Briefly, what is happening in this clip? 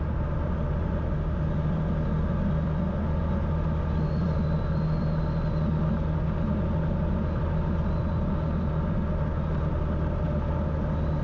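Motorcycle engine running at a steady, unchanging speed, with a deep, even drone.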